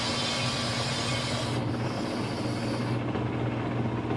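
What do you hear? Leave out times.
Metal lathe running steadily with a large piston casting spinning in the chuck while the piston-ring grooves are cut.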